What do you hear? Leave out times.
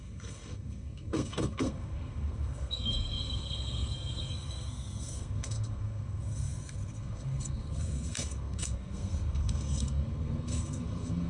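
Unboxing handling sounds: a few sharp clicks and taps of the cardboard box and packaging being handled.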